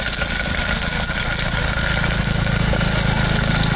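Sliced onions sizzling in hot oil in an aluminium pressure cooker, over the steady low rush of a portable gas-cylinder stove's burner.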